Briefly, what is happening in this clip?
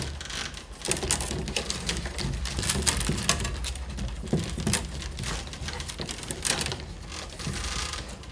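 Peeled willow wicker rods clicking, rustling and scraping against one another as they are woven by hand between the uprights of a basket wall: a dense, irregular run of small knocks and ticks.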